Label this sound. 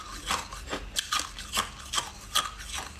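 ice chewing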